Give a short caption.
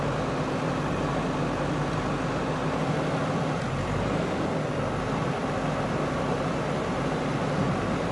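JCB 3DX backhoe loader's diesel engine running steadily.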